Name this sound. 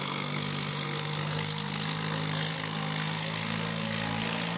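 tractor engine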